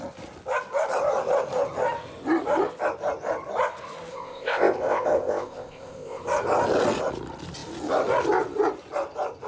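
Dog barking in repeated bouts of quick barks, with short pauses between the bouts.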